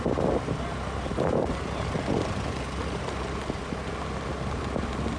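Moving road vehicle on a town street: a steady low rumble with uneven surges of wind noise on the microphone.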